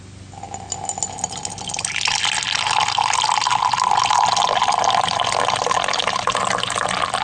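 Liquid poured in a stream into a ceramic mug, starting about half a second in, growing louder, then stopping just before the end. A faint steady hum lies underneath.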